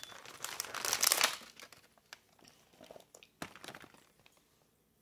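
Cardboard cookie boxes being handled, with rustling and crinkling that is loudest about a second in, then a few light taps and rustles that die away.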